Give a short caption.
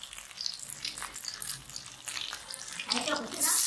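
Chicken pinwheels deep-frying in hot oil in a wok, crackling.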